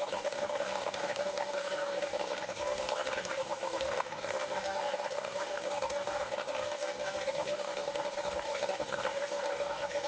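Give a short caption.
1991 Evinrude 3 hp twin two-stroke outboard motor running steadily, its propeller churning the water of a test tub.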